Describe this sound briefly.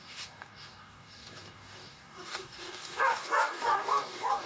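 Sewer inspection camera head and push cable clinking and knocking against a cast iron downspout as they are pulled back out, in a few short clusters of sharp metallic clinks with a ringing tone.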